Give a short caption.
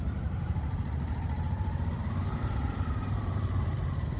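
Busy street-market noise: motorbike engines running with a steady low rumble and voices in the background.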